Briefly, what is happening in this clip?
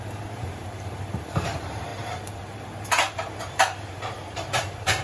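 Steady low rumble of a lit gas burner under a wok of kangkong cooking.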